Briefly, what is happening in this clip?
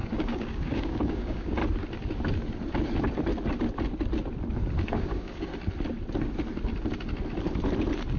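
Merida eOne-Sixty electric mountain bike ridden over a rough trail: steady tyre rumble with frequent sharp rattles and knocks from the bike, and wind buffeting the microphone.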